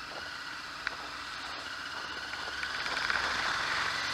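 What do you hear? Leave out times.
A motorcycle in motion, heard from a camera on the bike: engine note and wind noise.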